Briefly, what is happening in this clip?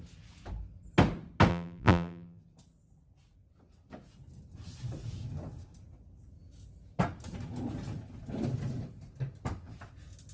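A mallet knocking tongue-and-groove pine ceiling boards into place overhead.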